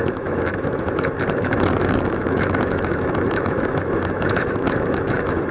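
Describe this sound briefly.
Bicycle riding on a wet tarmac road, heard through a handlebar-mounted camera: steady tyre and road noise with frequent small rattles and knocks from the bike and mount, and car traffic close alongside.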